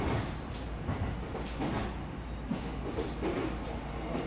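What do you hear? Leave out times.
Train running at speed, heard from inside the carriage: a steady rumble with repeated clacks of the wheels over rail joints.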